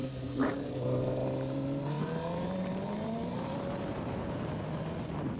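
Suzuki GSX-R's inline-four engine heard from the rider's seat: it runs at a steady pitch, then climbs in pitch for a second or so as the bike accelerates, with a short sharp crack about a second in. From the middle on, wind and road rush on the microphone cover most of the engine note.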